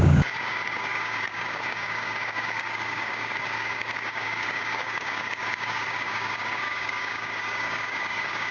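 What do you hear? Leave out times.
Triumph Speedmaster 1200's parallel-twin engine running on the move, heard faintly through an action camera's microphone under steady wind noise and crackling.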